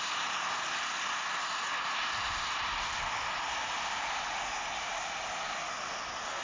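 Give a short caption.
Model turbine engine of a large-scale RC Bell Jet Ranger helicopter running with its rotors turning: a steady loud rushing whine.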